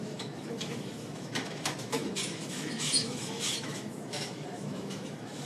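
Classroom room sound while students work on paper: a low murmur of voices, with a few small clicks and paper rustles about one and a half to three and a half seconds in.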